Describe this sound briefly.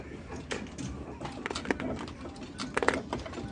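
Casino chips clicking against one another as they are picked up and stacked off the felt: scattered sharp clicks.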